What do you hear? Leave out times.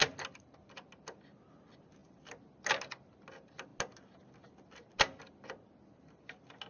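Irregular sharp clicks and taps of a small screwdriver working a screw out of the plastic control-board mount of a variable speed drive. There are a handful of louder clicks among fainter ones.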